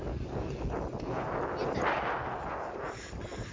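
Wind buffeting a phone's microphone, a loud, uneven low rumble with irregular knocks, swelling about one and a half seconds in.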